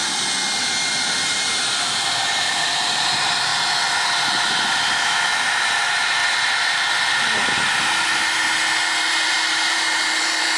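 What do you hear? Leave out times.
CNC router spindle running at high speed while its bit mills isolation traces into a copper-clad PCB board: a steady high-pitched whine.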